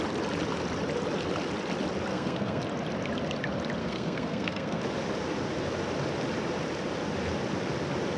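River water rushing over boulders in shallow rapids, a steady, even rush.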